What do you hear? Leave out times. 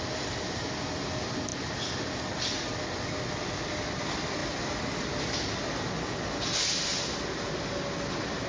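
Passenger train rolling slowly into a station, heard from on board: a steady rumble of wheels on rail with a few clicks over rail joints and a faint steady squeal.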